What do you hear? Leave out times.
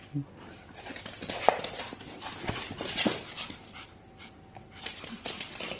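Excited Pomeranian panting hard in several long spells.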